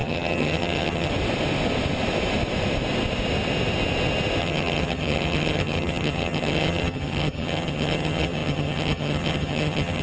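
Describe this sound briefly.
RC airplane's motor and propeller heard from the onboard camera: a steady rush of wind and propeller noise with a thin whine whose pitch shifts slightly a few times.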